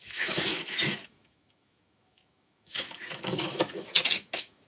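Steel ruler and vernier calipers being slid across and set down on a cutting mat: scraping with light metallic clicks, in two spells with a pause of about a second and a half between them.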